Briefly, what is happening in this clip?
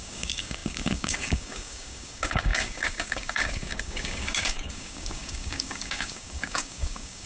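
Hard plastic Power Rangers zord toy parts being handled and fitted together: irregular clicks and knocks of plastic on plastic.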